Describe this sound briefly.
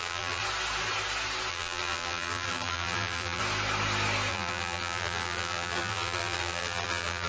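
Corded jigsaw running steadily as it cuts a taper down the edge of a kitchen cabinet's side panel.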